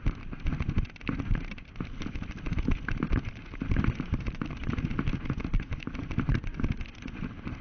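Mountain bike descending a rough dirt trail at speed: a dense run of rattles, knocks and heavy thuds as the tyres and suspension hit bumps and the frame clatters, picked up by a camera mounted on the rider. It eases briefly near the end.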